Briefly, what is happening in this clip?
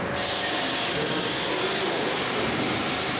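New York City subway train running along the platform in an underground station: a steady rumble and rattle of the cars on the rails.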